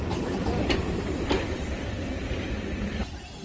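Railway passenger carriages rolling slowly past on the track: a low rumble with irregular clicks of the wheels over rail joints. The sound drops away about three seconds in.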